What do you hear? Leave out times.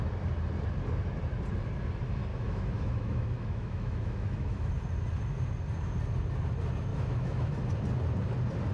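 Class 55 (LDH 125) and ex-DB class 233 'Ludmilla' diesel locomotives, with its 12D49M engine, hauling a works train.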